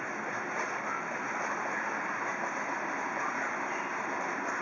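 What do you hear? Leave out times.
Loaded coal hopper wagons of a long freight train rolling past, a steady loud noise of steel wheels running on the rails.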